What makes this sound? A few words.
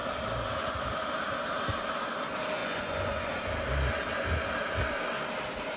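vacuum cleaner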